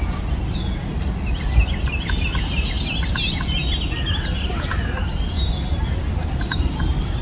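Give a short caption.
Several small birds chirping and trilling in short phrases over a steady low rumble of outdoor background noise.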